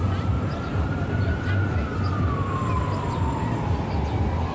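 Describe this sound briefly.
Emergency vehicle siren wailing.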